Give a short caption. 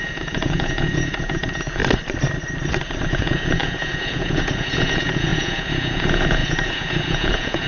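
Mountain bike riding fast down a dry, loose dirt trail: the tyres crunch over the dirt and the bike rattles continuously.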